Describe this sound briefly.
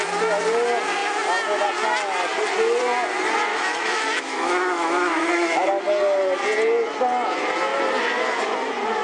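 Several single-seat racing buggy engines revving hard, their pitch rising and falling continuously as the buggies accelerate and brake around a dirt track.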